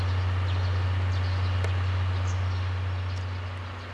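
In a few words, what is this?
diesel locomotive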